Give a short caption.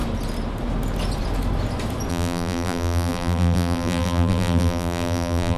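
Inside a Mercedes-Benz Citaro C2 Ü Hybrid city bus under way: the engine and Voith automatic transmission running steadily over road noise, with many small interior rattles and clicks.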